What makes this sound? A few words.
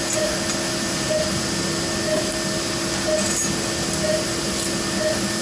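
patient monitor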